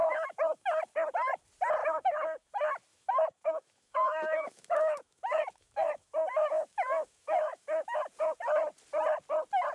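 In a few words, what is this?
beagle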